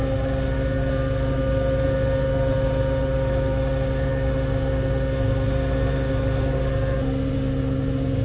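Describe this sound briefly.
CNC vertical mill spindle running at a steady high pitch while the cutter mills a metal part under flood coolant, over a steady low machine hum.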